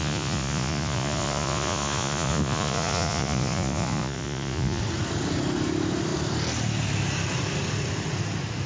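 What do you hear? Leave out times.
Street traffic heard from a moving becak: motor scooters and cars passing, over a steady rumble of road noise.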